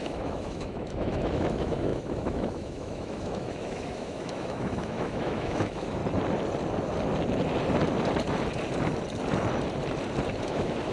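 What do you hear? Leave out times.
Wind rushing over a helmet-mounted camera microphone and an NS Bikes Soda mountain bike's tyres rolling fast over a dirt trail, with steady clicking and rattling from the bike over bumps. The loudness swells and dips with speed and terrain.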